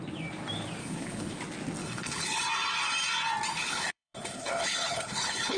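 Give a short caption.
Paratha cooking in oil on a hot flat iron tawa, sizzling, with a metal spatula clinking and scraping against the pan.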